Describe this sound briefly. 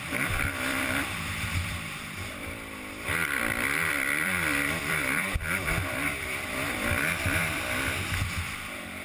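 Motocross bike engine revving hard and easing off again and again as it is ridden round a dirt track, its pitch rising and falling with each throttle change.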